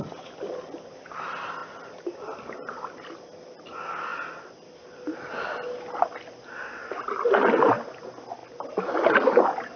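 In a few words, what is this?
canoe paddle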